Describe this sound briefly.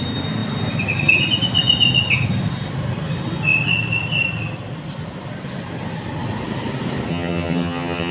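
Steady road traffic from passing motorcycles and other vehicles.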